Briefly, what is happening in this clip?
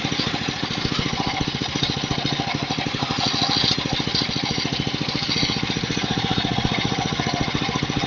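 Small engine on a homemade scrap-built tractor running steadily at idle, with a rapid, even knocking beat as it turns its V-belt pulley.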